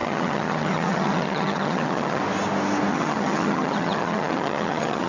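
Early-spring woodland ambience: a steady background hiss and low hum with faint, scattered bird chirps, and a quick series of four high bird notes about two and a half seconds in.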